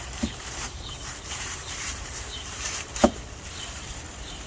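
Clear plastic bag crinkling and rustling as it is handled and opened, with small clicks and one sharp click about three seconds in.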